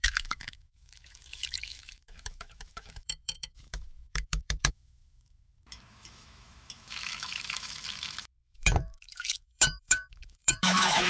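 Close-miked cooking sounds in quick succession: clinks and knocks of utensils against a glass mixing bowl, a steady hiss of nuggets deep-frying in oil from about five and a half seconds in, then a metal spoon clinking in a saucepan, ending in a short loud hiss.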